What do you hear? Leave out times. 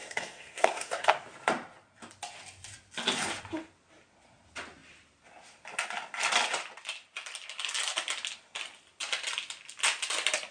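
Foil blind-box packaging being crinkled and torn by hand, in irregular bursts of crackling rustle with brief pauses.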